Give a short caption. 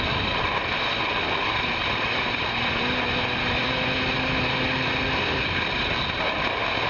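Engine of a 500cc winged dirt-track racing car running hard at race pace, heard on-board.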